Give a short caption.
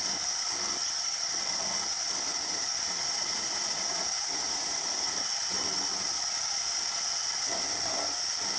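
Milling machine running with an end mill facing the underside of a model-engine crank web: a steady high-pitched whine over the irregular rasp of the cut.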